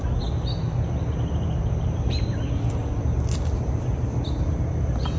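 Outdoor garden ambience: a steady low rumble with a few short, faint bird chirps scattered through it.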